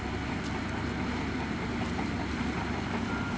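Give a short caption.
Heavy diesel earthmoving machinery running: a steady low engine rumble under dense mechanical noise.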